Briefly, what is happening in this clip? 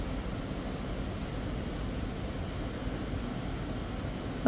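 Steady air-conditioning hum in a large showroom.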